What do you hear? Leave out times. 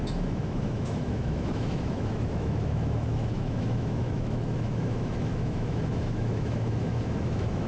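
Isuzu Erga city bus's 6HK1 inline-six diesel engine heard from inside the bus as it drives.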